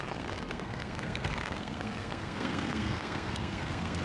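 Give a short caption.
Rain pattering on an open umbrella held overhead: a dense spatter of drops over the noise of a wet city street with passing traffic.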